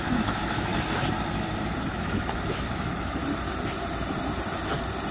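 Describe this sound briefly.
Massey Ferguson crawler-track tractor's engine running steadily as it works through flooded paddy mud.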